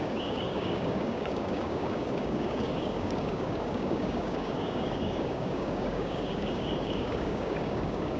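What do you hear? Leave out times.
Shallow river flowing steadily over and around rocks, a continuous rush of water.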